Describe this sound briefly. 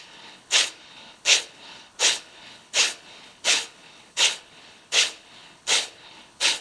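A woman's forceful exhales through the nose during fast belly-pumping breathwork.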